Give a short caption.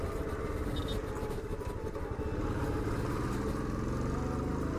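Motorcycle engine running while riding, its pitch climbing and dropping back as it goes through the gears.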